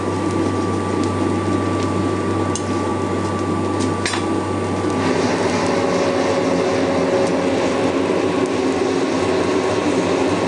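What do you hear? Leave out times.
Forge blower running steadily, blowing air into the forge fire, with a thin steady whine.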